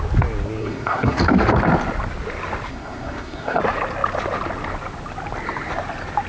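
Scattered splashes and sloshing of river water as a hooked golden dorado (dourado) thrashes at the surface while being played on a rod.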